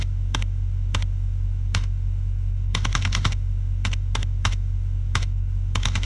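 Typing on a computer keyboard: irregular key clicks with a couple of quick runs of keystrokes, over a steady low hum.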